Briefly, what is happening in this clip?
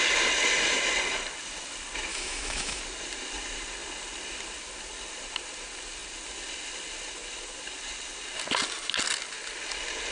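Snowboard sliding and scraping over snow, the hiss swelling and fading with each turn.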